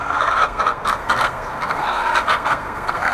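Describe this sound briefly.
Chickens clucking.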